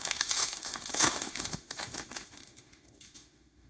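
Foil wrapper of a Donruss football card pack crinkling as it is torn open and peeled back, loudest about a second in. It then dies away to faint rustles as the cards are handled.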